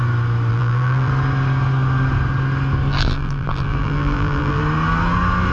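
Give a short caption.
Snowmobile engine running under way.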